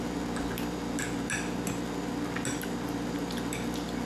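A fork clinking and scraping against a plate in a scatter of light, sharp clicks, over a steady low hum.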